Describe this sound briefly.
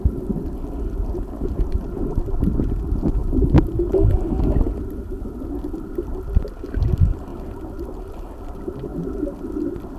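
Muffled underwater sound picked up by a submerged camera: a steady low rumble and swash of moving water, with a few sharp clicks and low thumps here and there.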